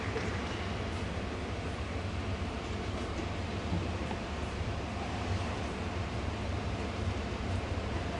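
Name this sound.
applause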